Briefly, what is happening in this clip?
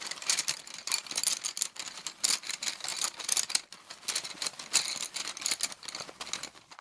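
Hand rummaging through a fabric pencil case full of coloured pencils, the pencils clattering and clicking against one another amid rustling cloth.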